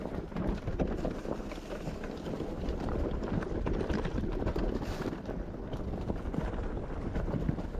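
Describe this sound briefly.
Mountain bike descending a rocky trail: tyres crunching over stones and gravel while the bike rattles and clatters over the bumps, steady throughout with swells as the ground gets rougher.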